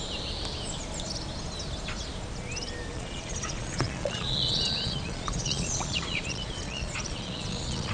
Sound effects > Animals
PORTUGAL MORNING LAKE 3
Some recordings made around sunrise closer to a lake near a forest. Frogs and birds can be heard, Unprocessed recordings made with Zoom recorder
BIRDSONG, FROGS, LAKE, NATURE, WILDLIFE